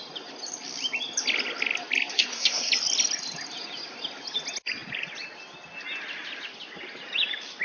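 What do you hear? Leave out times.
Outdoor birdsong: small birds chirping and trilling again and again, over a steady thin high tone.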